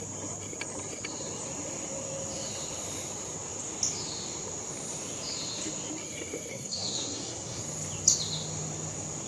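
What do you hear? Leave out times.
Outdoor garden ambience: a steady high-pitched insect trill runs throughout.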